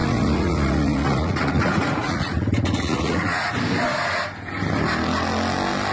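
VW Beetle engine running, with a brief drop in level about four and a half seconds in.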